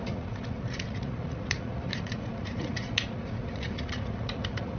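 Irregular light clicks and snaps of hard plastic as a yellow transforming robot-car toy's parts are handled and folded, two of them louder, over a steady low hum.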